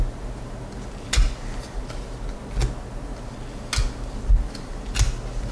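Sharp clicks of baseball cards snapping against the stack as they are flipped from one hand to the other, four clicks about a second apart, with a few dull low bumps from handling.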